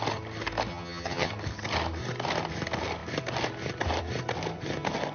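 Manual pull-cord food chopper worked with repeated pulls: a fast, continuous run of clicks and clacks as its spinning blades chop red onion in the plastic bowl.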